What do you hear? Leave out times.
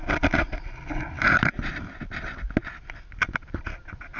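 Downhill mountain bike ridden hard over a rough dirt trail, heard from a bike-mounted camera: tyres on dirt, rattling and sharp knocks from the bumps. It comes in louder and quieter stretches.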